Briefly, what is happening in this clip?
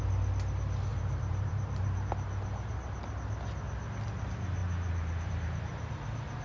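A cricket trilling steadily at a high pitch, with a low, wavering rumble underneath.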